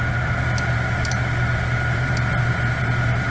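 About five faint, scattered clicks from a computer keyboard and mouse while code is being edited, over a steady low hum and hiss.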